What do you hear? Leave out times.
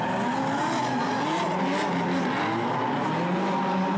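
Several drift cars' engines revving up and down over one another, pitch climbing and dropping repeatedly, with tyre squeal from cars sliding sideways.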